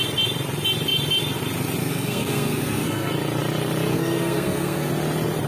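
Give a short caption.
Motorcycle engine running steadily while riding in a group of motorcycles.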